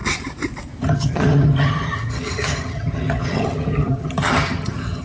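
Two sharp knocks on a hard surface, the louder about one and a half seconds in and a weaker one near four and a half seconds, with faint scraping between, echoing in an enclosed space.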